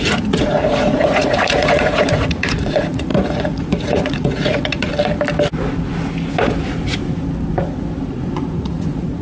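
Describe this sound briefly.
Spoon clinking and scraping against a bowl while stirring a thick sour-cream mixture.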